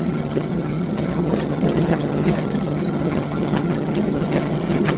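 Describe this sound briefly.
Car engine running and tyres rolling over a gravel road, heard from inside the cabin, with scattered clicks and rattles from the rough surface.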